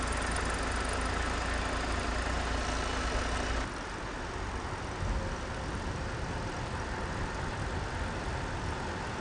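Steady low rumble of road and wind noise from moving along a street. It changes abruptly about four seconds in, with a short thump about a second later.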